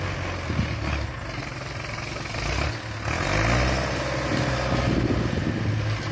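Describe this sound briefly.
Old farm tractor's engine running steadily while it works a hydraulic sugarcane loader, its note dipping and picking up again a few times as the loader takes the load.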